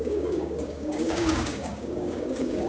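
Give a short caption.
Iraqi fancy pigeons cooing continuously, several voices overlapping, with a few sharp clicks now and then.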